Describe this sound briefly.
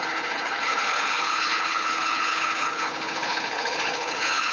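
Woodworking band saw cutting through a thick wooden block, with a high whine from the blade in the wood.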